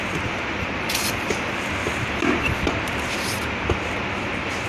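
A hand pressing and tapping on the plastic front panel of a wall-mounted sanitary napkin incinerator makes a few sharp clicks. The loudest comes about two and a half seconds in, another half a second later and a weaker one near four seconds.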